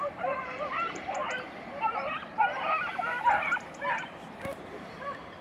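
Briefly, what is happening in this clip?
A pack of beagles giving tongue as they work a hare's scent.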